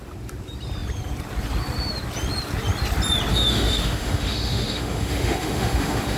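Wind rumbling on the microphone, growing louder after about a second and a half, with many quick high bird chirps over it.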